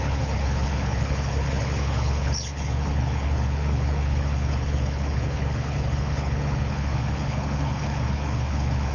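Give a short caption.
Bulldozer's diesel engine running steadily, heard from inside the operator's cab.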